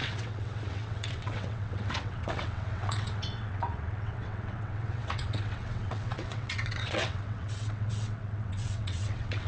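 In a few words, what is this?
spray can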